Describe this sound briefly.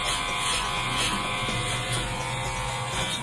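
Electric hair clipper fitted with a 6 mm guard, buzzing steadily as it cuts hair over a comb.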